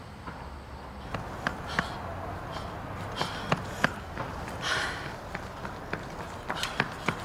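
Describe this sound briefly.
A woman running on a pavement, her footsteps getting louder as she comes closer.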